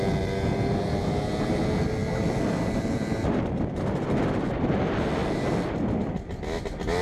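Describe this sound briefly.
Motorcycle engine pulling away and accelerating through the gears.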